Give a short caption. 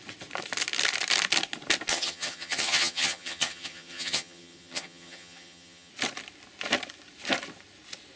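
Beehive being opened by hand: a plastic feeder and a clear plastic foil cover handled and peeled off the frames, crinkling, with scattered sharp clicks and scrapes of a hive tool on the wooden box.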